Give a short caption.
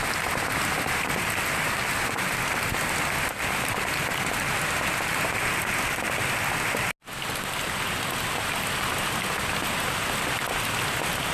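Rain falling on forest leaves and leaf litter: a steady hiss made of many small patters of drops.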